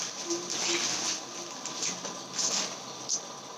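Plastic packaging crinkling and rustling in irregular bursts as a parcel is unwrapped by hand.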